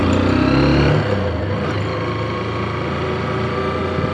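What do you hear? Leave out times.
Motorcycle engine running at low revs.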